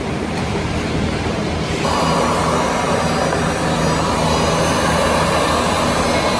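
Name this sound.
heat gun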